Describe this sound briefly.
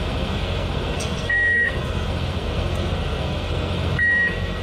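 Diesel engine of a hi-rail excavator running steadily at idle.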